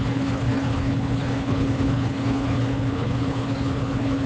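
Steady machine hum with a constant low tone, unchanging throughout. The hand-packing of grease into the bearing makes no distinct sound above it.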